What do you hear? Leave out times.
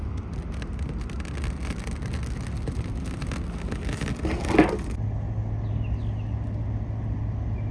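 Campfire of kindling and Spanish moss catching in a metal fire ring: scattered faint crackles and clicks over a low wind rumble.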